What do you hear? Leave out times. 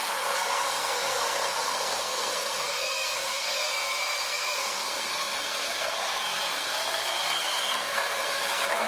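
Flex 24 V cordless drill boring a long spade bit into wood.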